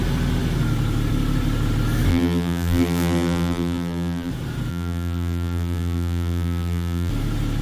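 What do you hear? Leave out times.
1984 AMC Eagle's inline-six engine idling steadily on a freshly rebuilt Motorcraft 2150 two-barrel carburetor. A thin steady whine runs over the engine sound.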